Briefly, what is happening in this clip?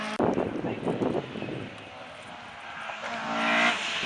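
Rally cars running hard on a tarmac stage. The engine note rises and falls quickly through gear changes.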